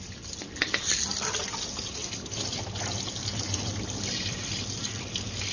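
Water from a garden hose nozzle spraying and splashing over a car's engine bay, rinsing away spilled coolant. The spray picks up about half a second in and then runs steadily.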